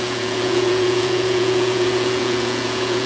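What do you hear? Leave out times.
Broan ceiling exhaust fan running: a steady motor hum with a low tone and a higher tone over the rush of moving air.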